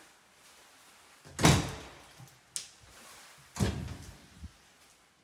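Interior doors being handled: a white cupboard door is pulled open, with two loud thuds about two seconds apart and lighter clicks between and after them.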